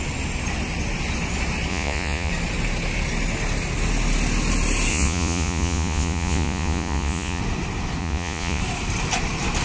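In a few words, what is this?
truck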